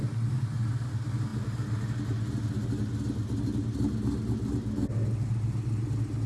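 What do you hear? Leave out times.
2004 SVT Mustang Cobra's supercharged 4.6-litre V8.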